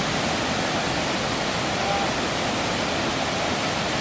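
Loud, steady rush of water pouring through a dam's sluice gates and churning into the river below.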